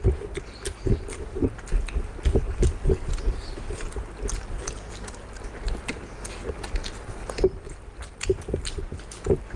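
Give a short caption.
Close-miked eating: two people chewing with lip smacks and wet mouth clicks while their fingers mix rice and curry, an irregular stream of small clicks and squelches.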